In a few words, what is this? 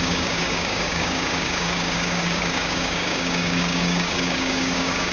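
vehicle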